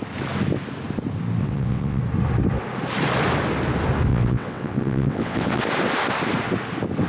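Small waves breaking and washing up a sand beach, swelling twice, with wind buffeting the microphone.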